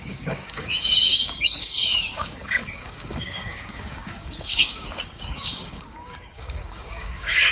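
Rhesus macaques screeching in short, shrill bursts. Two loud ones come about half a second in, with weaker ones near the middle and near the end.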